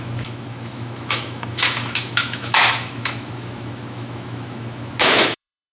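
A run of sharp clicks and knocks from handling a VSR-11 airsoft bolt-action rifle, the strongest about three seconds in, then a louder, longer burst just past five seconds that cuts off abruptly.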